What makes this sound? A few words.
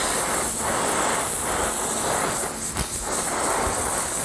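gas torch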